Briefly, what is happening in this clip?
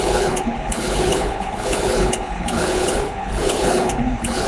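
Flatbed UV printer's print-head carriage shuttling back and forth over a phone case while printing a clear varnish layer.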